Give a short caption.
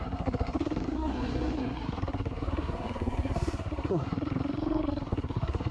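Enduro dirt bike engine being ridden off-road, its pitch rising and falling again and again as the throttle is opened and closed on a wooded trail.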